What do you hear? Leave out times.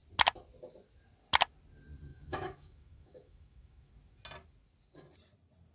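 Scattered clicks and knocks as the rusty steel blank of a hunting knife is handled and set on a workbench.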